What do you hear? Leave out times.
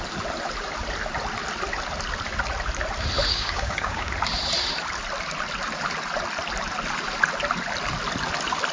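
A shallow stream trickling and gurgling steadily over stones.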